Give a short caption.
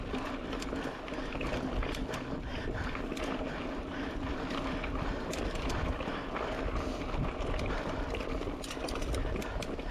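Mountain bike rolling fast along a dirt race trail: steady tyre noise with frequent clicks and rattles as the bike runs over bumps.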